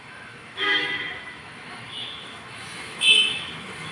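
A vehicle horn honks twice in short toots, about a second in and near the end, with a fainter toot between them, over steady outdoor street noise.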